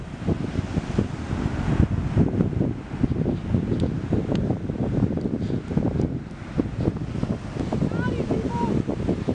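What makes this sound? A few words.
wind and surf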